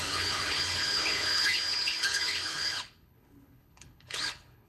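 Cordless drill running at a steady speed with a 15/64-inch bit, drilling out the remains of a broken 1/4-inch bolt in a steel bracket, close to the thread size. It stops abruptly about three seconds in, followed by one brief short noise about a second later.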